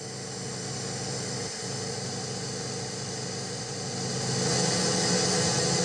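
Television static: a steady hiss over a low electrical hum, swelling gradually louder, the high hiss strongest near the end.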